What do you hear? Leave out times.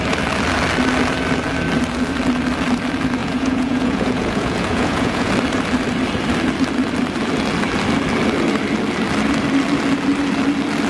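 M62 and TE109 diesel locomotives hauling a passenger train away under power, their engines droning steadily while the coaches rumble past on the rails.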